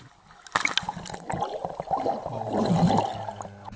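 Lake water sloshing and gurgling around a waterproof camera at the water line as swimmers stroke through it. There is a sharp splash just under a second in, and the churning is loudest about three seconds in.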